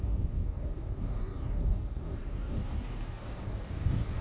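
A cat meows once, short and rising then falling, about one and a half seconds in, with a fainter short call just after, over a steady low rumble.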